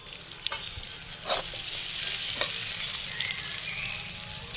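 Sliced onions sizzling in hot oil in a metal kadai, just added to a cumin and dried-chilli tempering. A metal spatula knocks and scrapes against the pan a few times, and the sizzle grows louder about one and a half seconds in.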